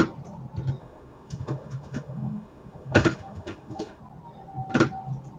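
Typing on a computer keyboard: faint, irregular key clicks with a few louder keystrokes.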